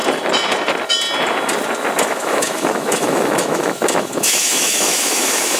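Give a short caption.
Norfolk & Western 611 J-class steam locomotive rolling slowly in.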